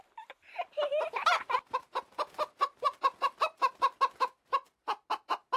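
Hen clucking in a rapid, even series of short clucks, about five a second, after a louder call about a second in.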